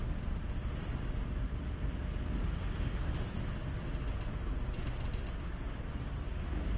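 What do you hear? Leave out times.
Steady deep rumble and rushing noise aboard a Great Lakes freighter underway in heavy seas, with gusty wind buffeting the microphone and a faint steady hum.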